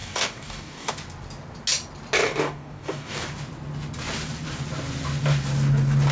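Plastic bag and bubble wrap crinkling and rustling as they are pulled off a fiberglass body shell: a few separate sharp crackles over the first three seconds, then denser continuous rustling, over a steady low hum.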